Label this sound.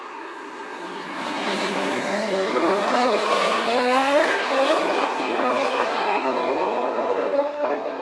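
race car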